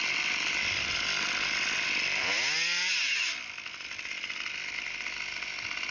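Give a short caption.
Husqvarna T540 XP two-stroke top-handle chainsaw running at full throttle.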